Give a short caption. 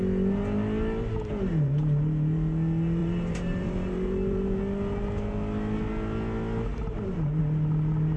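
Car engine heard from inside the cabin.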